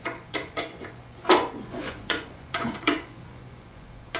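Small steel tools clinking: a transfer punch and socket extension being handled and set into the motor flange's bolt holes. About ten short, light metallic clicks come at irregular intervals, the loudest about a second in.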